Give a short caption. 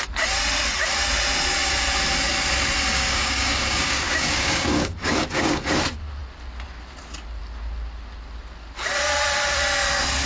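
Cordless drill boring holes through the steel wheel-arch repair panel, holes for plug-welding the panel on, its motor whining at a steady pitch.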